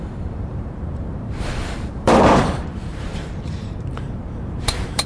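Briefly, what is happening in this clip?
Scattered sharp clicks and knocks over quiet room tone.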